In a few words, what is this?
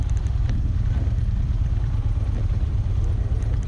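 motorcycle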